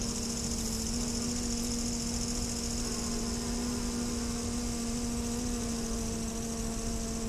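A bee buzzing close by: a low, steady drone that stops at the very end. Behind it, grasshoppers chirp in a continuous high-pitched hiss, and wind rumbles low.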